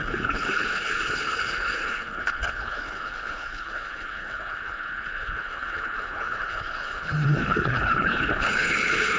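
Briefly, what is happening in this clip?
Scuba diver breathing through a regulator underwater.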